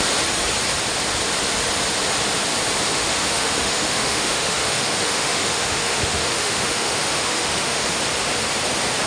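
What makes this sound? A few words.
waterfall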